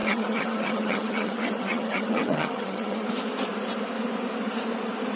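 Honeybees buzzing in a steady hum around an open hive as a honey frame is lifted out.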